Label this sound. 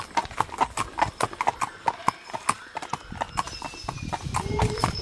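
horse hooves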